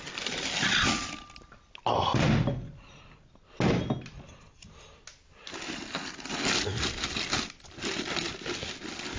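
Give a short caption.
Plastic bags crinkling and cardboard boxes rustling as pistons are unpacked from Zetor repair-kit boxes, with three sharp knocks of heavy parts being set down or bumped.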